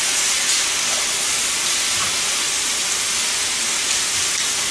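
Sliced pork belly and enoki mushrooms sizzling in a frying pan: a steady hiss. A faint tap of the metal tongs against the pan comes about four and a half seconds in.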